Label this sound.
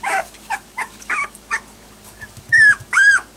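puppy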